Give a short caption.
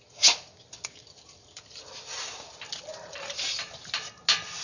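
American Staffordshire terriers sniffing and snuffling at close range.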